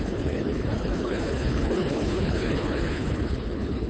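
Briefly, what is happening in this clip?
Surf breaking and washing up a sandy beach.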